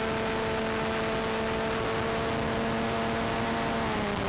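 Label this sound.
RC plane motor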